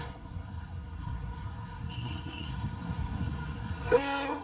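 A WDP4D diesel-electric locomotive (EMD 16-710 two-stroke diesel) runs past with a steady low engine and wheel rumble. Near the end it sounds its horn in one loud, short, multi-note blast.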